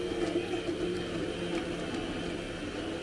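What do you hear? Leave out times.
Countertop blender motor running continuously as it blends a thick smoothie, with a tamper worked through the lid. The motor's pitch wavers up and down in a steady rhythm as the load shifts.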